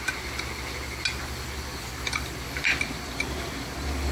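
Dishes and cutlery clinking: five or six light, sharp clinks at uneven intervals, the loudest about two and a half seconds in, over a low steady hum.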